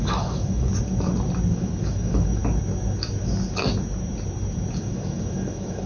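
Close-up chewing of a bite of pastry, with many small mouth clicks and one sharper click about three and a half seconds in.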